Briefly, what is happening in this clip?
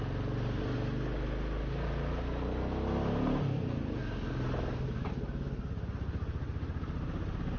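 Royal Enfield Classic 350's single-cylinder engine running as the motorcycle is ridden.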